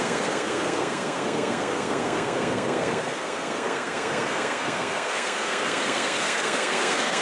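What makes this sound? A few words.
ocean waves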